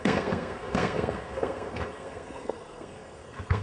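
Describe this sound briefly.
Aerial fireworks going off.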